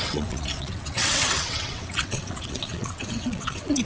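French bulldog eating soft sweet potato: scattered wet smacking and clicking mouth sounds as he licks and chews, with a short rush of breathy noise about a second in.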